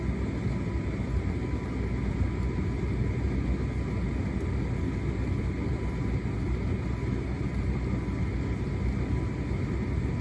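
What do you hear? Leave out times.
Hotpoint SUTCD97B6PM tumble dryer running: the motor and fan hum steadily with a thin constant whine while the drum turns the clothes.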